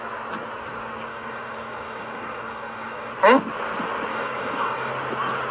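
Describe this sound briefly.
Crickets chirping.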